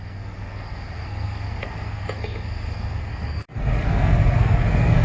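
A steady low hum with light hiss. Then, after an abrupt cut about three and a half seconds in, the louder low rumble of a car's engine and tyres at highway speed, heard from inside the cabin.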